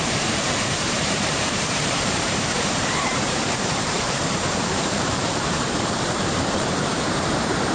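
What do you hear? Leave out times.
A stream cascading over rocks into a pool, a steady rush of falling water.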